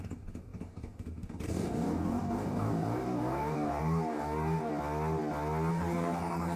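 Yamaha XV250 Virago's air-cooled V-twin running through slash-cut exhaust pipes fitted with 45 mm aftermarket baffles: idling at first, then revved from about one and a half seconds in, the revs climbing, blipped up and down several times, held high and dropping back to idle near the end.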